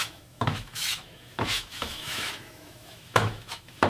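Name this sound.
notched trowel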